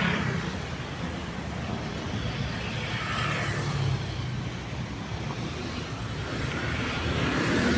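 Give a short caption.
Road traffic: cars and motorcycles going past one after another over a steady rumble, each swelling and fading.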